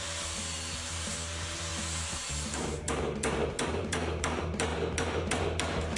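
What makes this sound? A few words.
angle grinder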